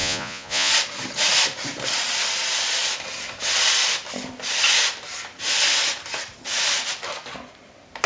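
Plastic diffuser cover of an LED light fixture rubbing and scraping against the fixture's metal housing as hands press and slide it into its groove: repeated scraping strokes that ease off briefly near the end.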